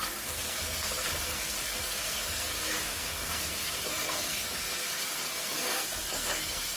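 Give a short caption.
Coriander and green chilli paste sizzling in hot mustard oil in a metal kadai as a steel spoon stirs it, with a few light clicks of the spoon against the pan.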